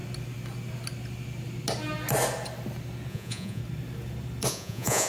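Hammer and punch peening over a sludge plug in a Jaguar 3.4-litre crankshaft, metal on metal. There are two pairs of strikes, each a light tap followed about half a second later by a harder blow that rings briefly.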